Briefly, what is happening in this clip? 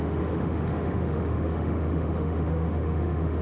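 Steady in-flight cabin noise of an Airbus A319 heard at a window seat beside the wing. The IAE V2522-A5 turbofan gives a strong low hum with a few steady whining tones above it, over an even rush of air.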